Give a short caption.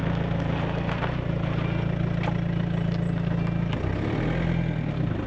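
Clicks and knocks of a key in a car door lock and the door.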